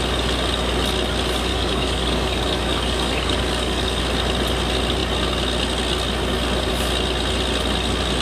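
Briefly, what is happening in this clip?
Truck-mounted borewell drilling rig running steadily while drilling, its engine and air compressor driving the drill.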